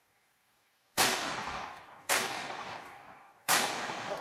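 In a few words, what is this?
shotgun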